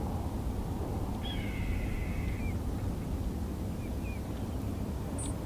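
A bird's raspy call about a second long, ending in a short downward slide, followed by a few faint chirps, over a steady low rumble.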